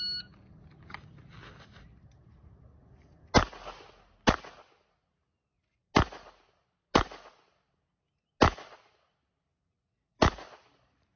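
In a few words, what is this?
handgun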